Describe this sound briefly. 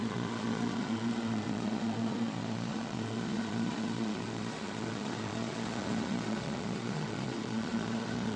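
Passenger fast boat's engines droning steadily under way, heard from inside the enclosed passenger cabin. Several low, even engine tones hold steady without rising or falling.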